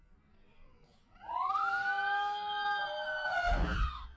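A long, high, held cry of about three seconds, its pitch arching gently: a scream drawn out as the rubber-banded watermelon bursts. A low thud comes near its end.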